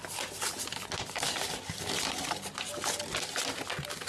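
Paper packaging being handled and unwrapped by hand, crinkling and rustling in a dense run of irregular crackles.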